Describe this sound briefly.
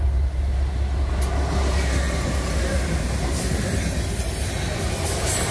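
BNSF grain train passing close by.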